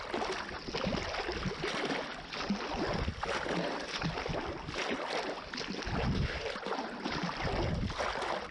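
Swimming strokes in open sea: water splashing and sloshing around a camera riding at the surface, with uneven splashes coming every second or so.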